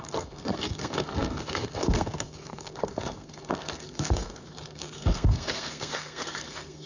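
Clear plastic shrink-wrap being peeled off a cube box and crumpled in the hands: irregular crinkling and crackling, with a couple of louder handling thumps around the middle.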